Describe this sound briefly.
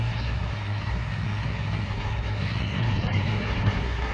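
Diesel engine running with a low, steady drone.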